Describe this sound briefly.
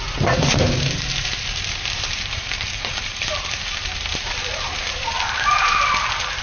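Fried rice sizzling and crackling in a frying pan.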